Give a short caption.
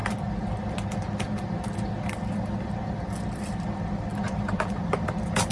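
Cardboard laptop box being handled and cut open with scissors.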